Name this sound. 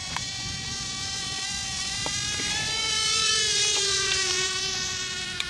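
model airplane engine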